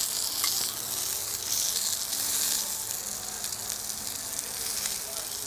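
Pork chop searing in a hot pan, a steady sizzle.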